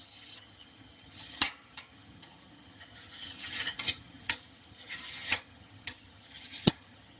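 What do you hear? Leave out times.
Knife blade clicking and scraping against a stainless steel tray while slicing set gelatin into cubes: sharp, irregular metal-on-metal ticks, with a few short scrapes.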